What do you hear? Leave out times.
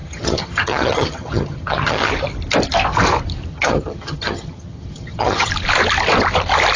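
Hooked sea bass thrashing at the surface while being played to a boat, in irregular splashes.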